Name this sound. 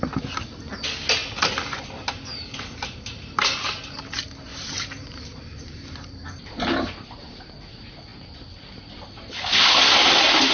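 pig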